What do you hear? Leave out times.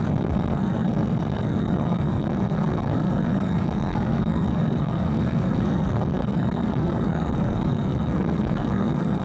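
Steady tyre and road noise inside the cabin of a 2020 Hyundai Ioniq Electric cruising at expressway speed, a low even rumble with no engine note, plus a thin steady high tone.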